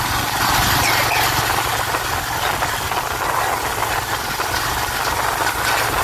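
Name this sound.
engine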